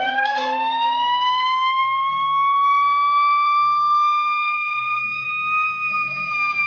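Fire engine's siren winding up to a high, steady pitch, with a short blast of the air horn about half a second in.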